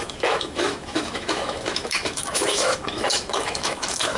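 Close-miked eating by hand: irregular crisp crackles and rubbing as food is picked up with the fingers and chewed.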